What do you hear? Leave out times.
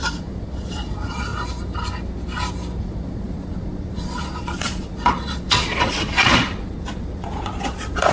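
Plastic model kit parts being handled: a hull tub turned over in the hands and a sprue picked up. Light rustles and soft clicks.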